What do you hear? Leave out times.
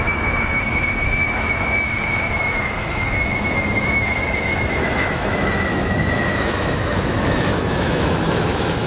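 Four turbofan engines of a Boeing 747-200 (VC-25A) on landing approach: a steady low jet rumble with a high engine whine that slowly falls in pitch as the jet comes past.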